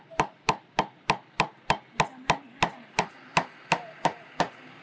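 Cleaver chopping roast pork on a round wooden chopping block: an even run of about fifteen sharp chops, about three a second, that stops near the end.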